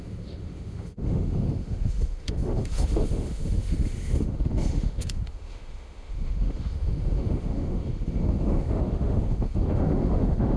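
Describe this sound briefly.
Wind buffeting the camera microphone.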